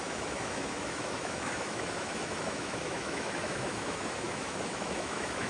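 River water rushing and tumbling over rocks, heard close up as a loud, steady rush.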